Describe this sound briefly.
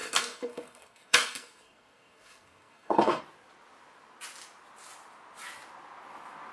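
Kitchen clatter of chunks of açaí pulp and banana going into a plastic blender jar, with a bowl and utensils knocking against the jar and the counter.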